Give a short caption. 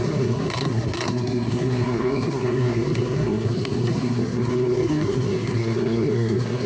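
Several mini sprint car engines running together at a steady, slightly wavering pitch.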